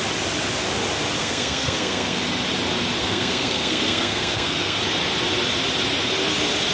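Indoor waterfall: water falling down a tall, multi-storey wall makes a steady rushing hiss, growing slightly louder near the end.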